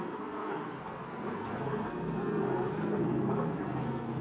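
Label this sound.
propeller aircraft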